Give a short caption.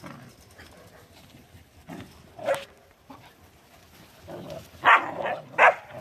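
Several puppies barking and yipping at play, in rapid flurries of short, high yaps with brief lulls between.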